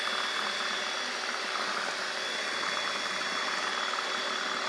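Electric hand mixer running steadily, its beaters whisking cake batter in a bowl.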